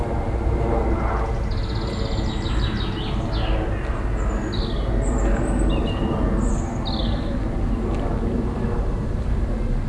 overath, immekepplerteich, small bridge, bells
früher abend, gang durch kleinen wald zu brücke über kleinen fluss, flugzeugüberflug, kirchglocken
soundmap nrw - social ambiences - sound in public spaces - in & outdoor nearfield recordings